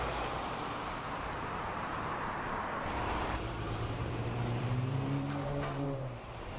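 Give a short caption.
Supercar engines passing and accelerating in city traffic, with engine notes rising and falling with the revs.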